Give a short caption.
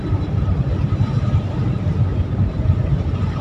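Steady low rumble of a tugboat's diesel engines during ship-berthing assist work.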